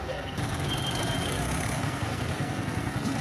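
A motor vehicle engine running with a low, uneven rumble, growing louder about half a second in.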